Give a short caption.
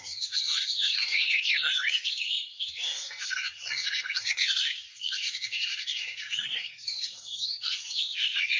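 Many small cage birds in an aviary singing and chirping together: a dense, overlapping chorus of quick, high twitters and trills.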